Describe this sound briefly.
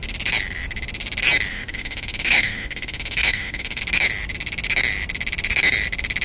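A male cicada singing.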